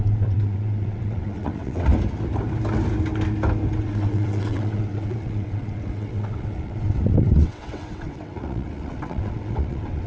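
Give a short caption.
Rear-loading garbage truck's engine idling with a steady low hum while trash carts are tipped into the hopper by hand: repeated bangs and knocks of the plastic carts against the hopper and trash dropping in.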